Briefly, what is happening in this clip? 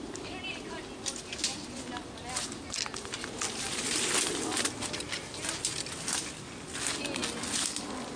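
Footsteps crunching along a woodland dirt trail strewn with pine needles and twigs, with indistinct voices in the background.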